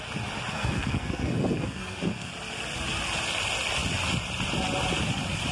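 Wind buffeting the microphone with a low, unsteady rumble, over a steady splashing rush of water from a plaza fountain's jets, a little stronger around the middle.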